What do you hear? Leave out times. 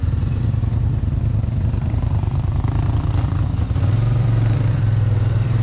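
Off-road vehicle's engine running at low speed.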